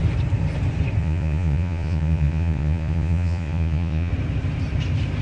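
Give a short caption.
Steady low rumble inside a pickup truck cab: the truck's engine idling and its heater running to warm the calves.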